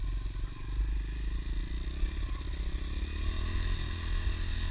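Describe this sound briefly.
Honda CRF110 pit bike's small four-stroke single-cylinder engine running steadily under way, with only small changes in revs and a strong low rumble underneath.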